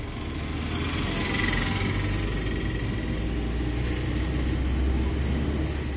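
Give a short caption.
Diesel engine and road noise heard from inside the cab of a Mahindra Bolero pickup on the move, a low steady rumble that swells and eases with the throttle.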